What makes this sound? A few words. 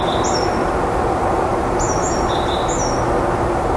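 bird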